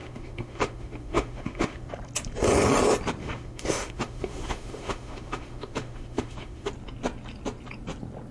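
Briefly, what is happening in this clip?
Close-miked eating of Vietnamese pho rice noodles.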